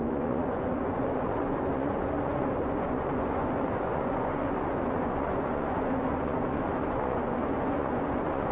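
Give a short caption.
Drone's motors and propellers humming steadily, a whine whose pitch wavers slightly, over a rush of wind noise.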